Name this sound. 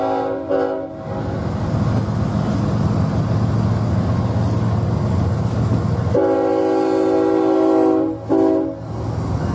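train horn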